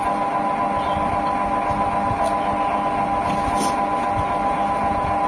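Steady hum of a running appliance, holding several fixed tones, with a faint click about three and a half seconds in.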